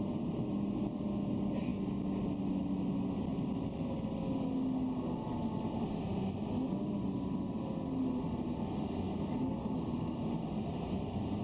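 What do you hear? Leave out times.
Steady road and engine noise of a moving vehicle, heard from inside the cabin.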